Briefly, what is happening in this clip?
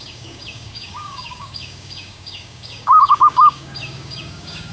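Female zebra dove calling to a male.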